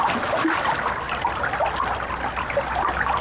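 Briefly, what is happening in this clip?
Stream water trickling and dribbling.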